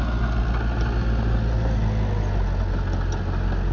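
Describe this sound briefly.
Diesel engines of a small crawler bulldozer and dump trucks running steadily. The engine note drops and rises again a few times as the machines work.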